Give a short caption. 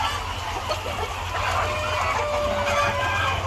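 A large flock of brown hens clucking and calling inside a crowded poultry house, with a steady low hum underneath.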